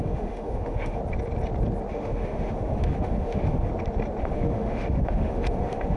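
Bicycle towing a Burley Coho trailer rolling along pavement: a steady rumble of tyres and wind on the microphone, growing slightly louder, with scattered sharp clicks and rattles.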